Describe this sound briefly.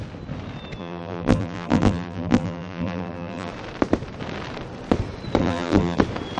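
Aerial fireworks display: a rapid, irregular series of shell bursts, many sharp booms in a row.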